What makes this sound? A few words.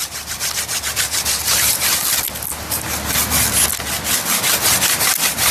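scraping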